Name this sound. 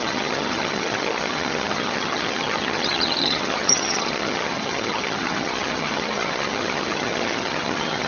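stream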